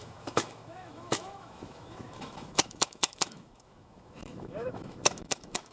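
Paintball markers firing: sharp pops, a few single shots in the first second and a half, a quick run of four shots around three seconds in, and another rapid run of three or four near the end.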